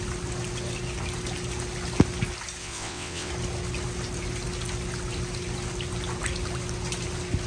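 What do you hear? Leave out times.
Rain falling steadily, a continuous hiss with single drops landing close by now and then.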